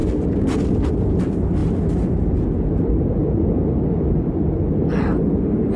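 A loud, steady low rumble, with a run of sharp clicks over the first two and a half seconds and a short hiss about five seconds in.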